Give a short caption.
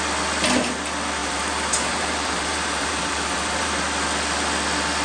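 Tractor-driven buzz saw cutting sawmill slabs and pole wood into firewood. The large circular blade bites through the wood over the steady drone of the Kubota B7100's three-cylinder diesel and the spinning blade. The first part is one long run of cutting, and in the later part the blade makes several shorter cuts with brief let-ups between them.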